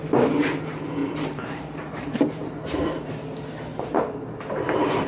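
A ceramic plate set down on a wooden tabletop with one sharp knock about half a second in. A few softer knocks and a short clatter follow as the plate is moved about.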